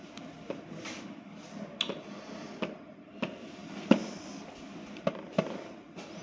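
Fingertip taps on a Hikvision video intercom monitor's touchscreen as a password is typed, about eight short, sharp clicks at irregular intervals over faint room hiss.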